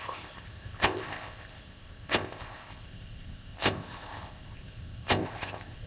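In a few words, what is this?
water splash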